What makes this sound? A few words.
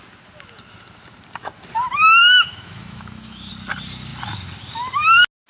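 monkey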